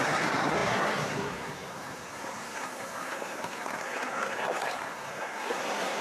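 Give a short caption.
Sea waves breaking and washing in.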